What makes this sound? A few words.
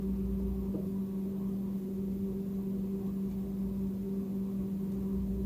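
hum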